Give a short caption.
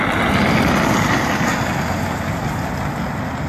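Hub-motor electric scooter rolling past on a paved path.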